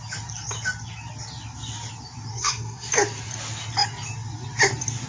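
A cat giving short, high cries that fall in pitch, about seven times, while it is held down and restrained. A steady low hum runs underneath.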